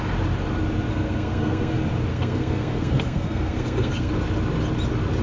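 John Deere 4640 tractor's turbocharged six-cylinder diesel engine running steadily as the tractor drives across the field, heard from inside the cab.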